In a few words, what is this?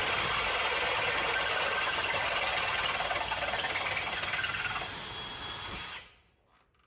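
drill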